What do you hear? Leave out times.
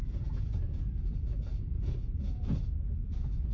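Passenger train running along the track, heard from inside the carriage: a steady low rumble of wheels on rails, with occasional sharp knocks.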